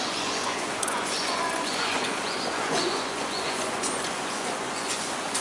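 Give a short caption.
Train-platform ambience: a steady low murmur of waiting commuters, with small birds chirping in short repeated calls now and then.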